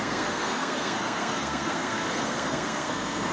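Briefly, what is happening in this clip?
Steady rushing of a river in flood, the swollen current running strong.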